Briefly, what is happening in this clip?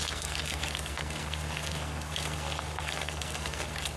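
Small irregular crackles and clicks from a burning tinder card on a bed of sticks, with rustling and light snapping as dry grass and twigs are laid over it as kindling.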